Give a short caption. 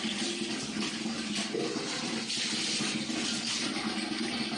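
Tap water running steadily into a plastic bucket, while scoopfuls of water are poured over a wet dog and splash onto a tiled floor.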